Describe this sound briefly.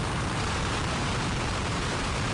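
RS-25 liquid-hydrogen, liquid-oxygen rocket engine firing in a static hot-fire test: a loud, steady rushing noise that holds an even level.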